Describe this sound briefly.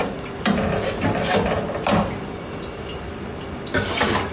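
Steel spoon stir-frying mutton and potatoes in thick masala in a steel pot: wet stirring through the gravy, with several sharp clinks of the spoon against the pot.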